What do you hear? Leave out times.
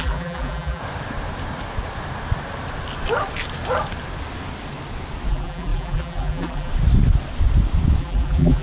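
Wind buffeting the microphone with a steady low rumble.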